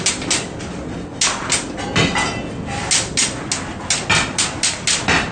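Hand tools striking and working on steel rebar cages, making sharp, irregular metallic clinks and taps, about three a second.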